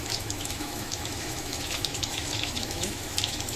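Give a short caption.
Breaded potato-and-egg patties deep-frying in a pan of hot oil: a steady sizzle full of small crackles and pops. A few light clicks of the metal spatula against the pan as the patties are turned and lifted out.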